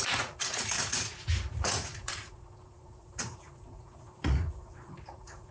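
Hard 3D-printed plastic parts clicking and clattering as they are handled and fitted together on a workbench. A quick run of clicks fills the first couple of seconds, then a single click, then a louder knock about four and a half seconds in.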